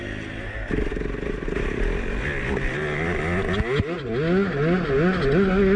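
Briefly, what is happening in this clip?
A 200cc racing kart engine catching on a push start and running, growing louder.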